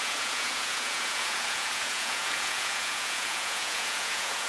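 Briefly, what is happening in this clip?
Water falling steadily from a tiered indoor fountain and splashing into its pool, an even rushing that does not change.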